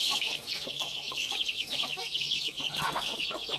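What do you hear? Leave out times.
A flock of young chickens peeping continuously in a dense chorus of short, high, falling peeps, with occasional lower clucks.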